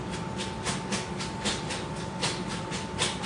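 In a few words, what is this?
colander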